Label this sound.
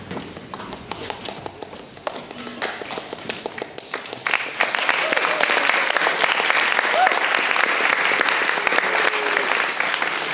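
audience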